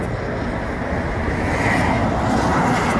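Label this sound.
wind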